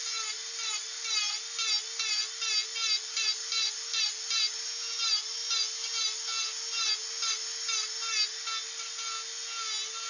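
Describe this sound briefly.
Handheld rotary tool spinning a small drum bit that grinds into a pine dummy head: a steady high motor whine whose pitch wavers and dips as the bit bites into the wood, over a dry, raspy grinding of wood.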